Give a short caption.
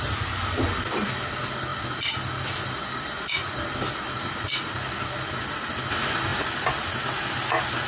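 Food sizzling in oil in a pan.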